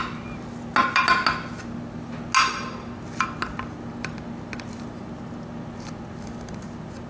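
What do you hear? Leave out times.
Metal spatula clinking and scraping against a glass baking dish as it cuts through brownies.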